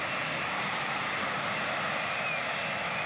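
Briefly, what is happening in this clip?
Harrier jump jet's Rolls-Royce Pegasus turbofan running at hover power as the jet hangs and descends for a vertical landing: a loud, steady jet rush with a thin high whine.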